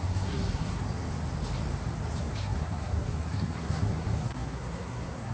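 Low steady rumble that eases a little about four and a half seconds in, with faint crickets chirping high over it.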